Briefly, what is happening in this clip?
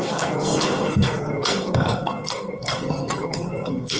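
Close-up chewing of a person eating chicken and rice with his hands, full of irregular wet mouth clicks and lip smacks.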